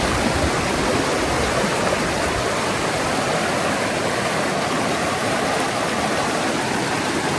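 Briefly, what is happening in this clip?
A river's flowing water rushing steadily and evenly.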